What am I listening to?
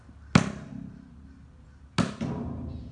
bouncing ball small echo
The sound of our basketball bouncing in a tall-roofed structure that produced a slight echo on the metal ceiling. Enhanced the echo noise with a reverb effect.
bouncing, bounce, dribble, ball, concrete, basketball, sport, basket, banging, dribbling